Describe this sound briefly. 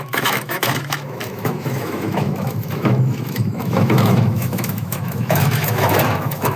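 An old washing machine being taken apart by hand: sheet-metal panels and plastic parts knocking and clattering.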